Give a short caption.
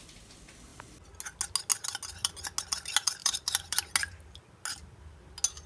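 Kitchen food-prep sounds: a knife cutting on a plastic cutting board and utensils clinking.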